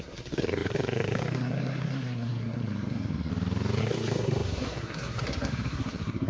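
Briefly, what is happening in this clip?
Sport quad engine revving hard and dropping back over and over as it accelerates and throttles off through tight dirt turns. There are a few short lulls between pulls.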